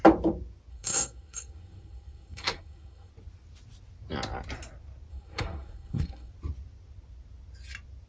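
Hornady AP progressive reloading press being worked by hand: about ten scattered metallic clicks and clunks as the ram is raised and the shell plate moves.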